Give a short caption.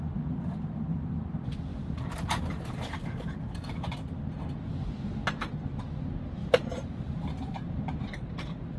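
Stainless steel camp cups clinking against each other and their wire hooks.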